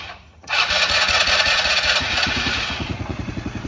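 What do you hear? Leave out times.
Freshly rebuilt Polaris RZR 170 single-cylinder engine being started on full choke.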